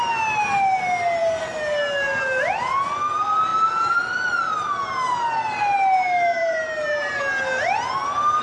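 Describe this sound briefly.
Police vehicle siren sounding a slow wail: each cycle jumps up quickly, climbs a little more.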